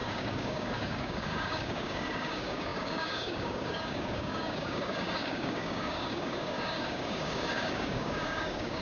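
Double-stack intermodal freight cars rolling past on steel rails: a steady, loud rumble of wheels on track, with short high-pitched wheel squeals breaking in every second or so.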